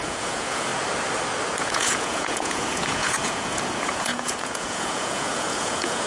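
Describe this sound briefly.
Strong hurricane wind blowing over the microphone.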